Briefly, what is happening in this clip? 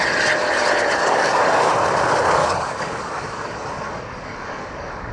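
Military jet aircraft passing one after another.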